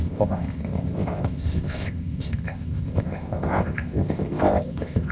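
Dogs at play: an adult Shar-Pei licking and mouthing a puppy, with irregular wet licking, snuffling and mouthing sounds, a little stronger about three and a half and four and a half seconds in. A steady low hum runs underneath.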